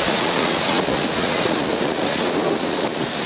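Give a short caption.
Storm wind buffeting the microphone over choppy harbor water: a steady rushing of gusts and waves.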